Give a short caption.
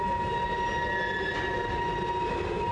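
Wheels of loaded coal gondola cars squealing as the train rolls across a steel deck girder bridge: several steady high tones at once over a low rumble.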